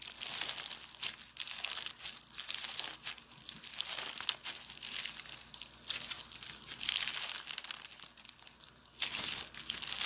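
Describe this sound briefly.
Squishy stress ball filled with gel water beads being squeezed and rubbed in the hands: irregular crinkling, crackly squishing noises coming one after another.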